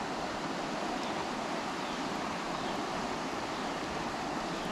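Shallow river current running over rocks: a steady rush of water.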